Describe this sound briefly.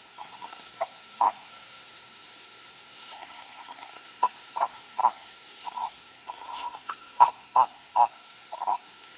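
Frogs croaking.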